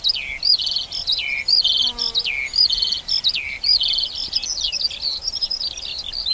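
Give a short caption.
A dense chorus of songbirds: many overlapping quick chirps and short falling notes throughout.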